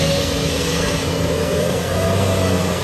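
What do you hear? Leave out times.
Jeep Grand Cherokee's 4.0 straight-six engine running hard under load as the Jeep climbs a muddy slope, with a whine above the engine note.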